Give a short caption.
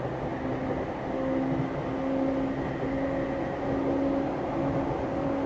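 Running sound inside the motor car of a JR E231 series 900-subseries electric train (MoHa E231-901).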